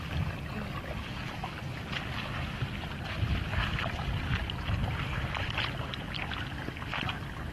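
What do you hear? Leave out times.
Wind rumbling on the microphone with scattered rustles and small clicks.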